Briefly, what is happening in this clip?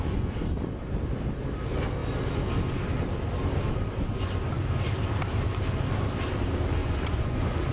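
Union Pacific diesel locomotives leading a freight train, their engines running with a steady low drone.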